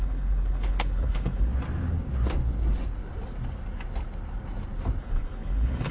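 Off-road vehicle crawling over a rutted dirt track: a steady low engine rumble with frequent clicks and rattles as it jolts over the ruts.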